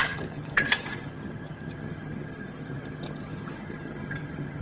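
Metallic clicks and rattles of a steel tape measure being drawn out and its hook set against a table saw's rip fence: the loudest click just after the start and two more about a second in, then a few fainter ticks.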